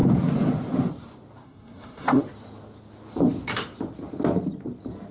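A rough scraping of wood against wood for about a second and a half, then a few separate sharp knocks on a solid pine cabinet.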